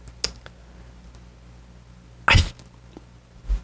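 A pause with near silence, broken by a faint mouth click near the start and a short, sharp breath noise from a person about two and a half seconds in, then a soft low bump near the end.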